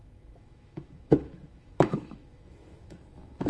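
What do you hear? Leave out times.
Handling noise as a small speaker driver and its wires are worked into the top of a PVC pipe speaker enclosure: faint scattered taps and clicks.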